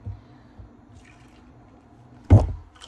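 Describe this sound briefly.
A drink being stirred in a cup.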